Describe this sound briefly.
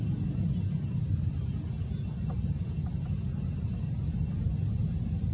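Steady low outdoor rumble with a faint, thin high whine over it and a few faint ticks.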